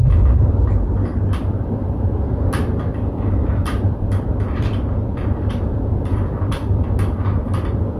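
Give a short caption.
Small plastic clicks and ticks, irregular and scattered, from hands working the plastic mount and clamp of a 10-inch LED ring light.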